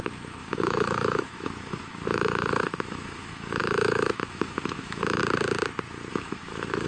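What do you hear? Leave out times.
Domestic cat purring while being stroked on the cheek and head.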